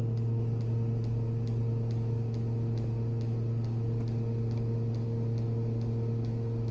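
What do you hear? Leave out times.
A.M.MA. Extrema Q10 CNC router positioning its spindle head over the workpiece, with a steady low machine hum.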